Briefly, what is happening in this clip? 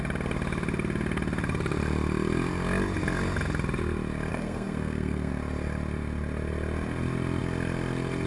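The Villiers 9E two-stroke single-cylinder engine of a Pengor Penguin amphibious ATV running steadily while the vehicle is afloat, its pitch rising and falling a little.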